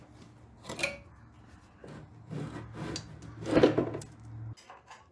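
Air cleaner canister and its rubber intake hose being worked loose and lifted off a diesel tractor engine: rubbing and scraping with a few knocks, the loudest a little past three and a half seconds in.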